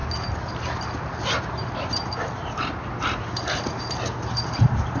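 A dog chewing a squeaky toy in its mouth, the squeaker giving a string of short, high squeaks about once or twice a second. A couple of thumps come near the end.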